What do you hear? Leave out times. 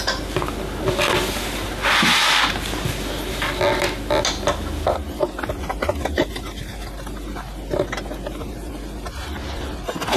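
Small handling sounds of 3D-printer assembly: scattered light clicks and knocks as a hex key is worked on screws in the printer's metal base.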